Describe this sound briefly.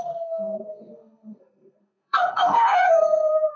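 A dog howling: a run of long, held notes, each starting sharply and sagging slightly in pitch, with short pauses between them.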